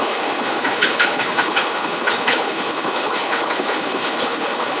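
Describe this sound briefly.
Pastel stick dabbing and scratching on paper in short, irregular strokes: faint light taps and scrapes.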